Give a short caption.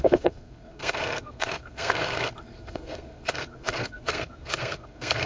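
Western Electric 302 rotary phone being dialled.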